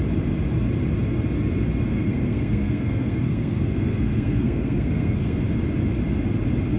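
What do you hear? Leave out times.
Steady cabin noise of a Boeing 737-800 in flight, heard from a seat beside the wing and its CFM56-7B turbofan: a constant low rumble of engine and airflow with a faint high whine.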